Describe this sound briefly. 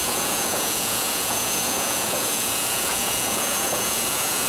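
1993 Sakurai SC 102 DX cylinder screen-printing press running at production speed: a loud, steady mechanical rushing hiss with a high, slightly wavering whine over it.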